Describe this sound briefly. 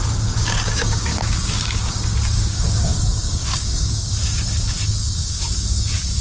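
Steady outdoor hiss and low rumble.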